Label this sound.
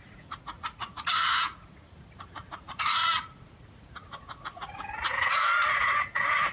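rooster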